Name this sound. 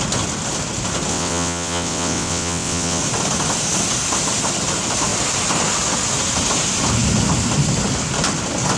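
thunderstorm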